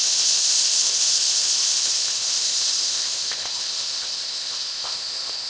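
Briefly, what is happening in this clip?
Steady high-pitched insect chorus that swells and eases slowly, with faint sharp clicks at irregular intervals through the first two-thirds.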